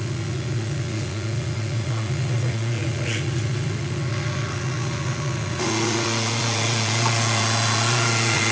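Ford Ranger pickup engine idling steadily, running on peanut oil with peanut butter squeezed into the crankcase in place of engine oil.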